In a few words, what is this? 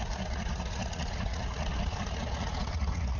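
aircraft engine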